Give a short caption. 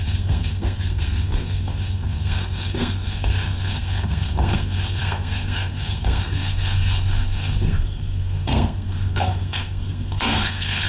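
Bare hands rubbing, pressing and rolling a dough sheet spread with poppy seed paste on a marble slab: soft rubbing with scattered light taps and slaps.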